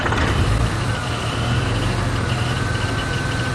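Open safari game-drive vehicle's engine running as it drives slowly along a dirt track: a steady low rumble with a thin whine over it that wavers slightly in pitch.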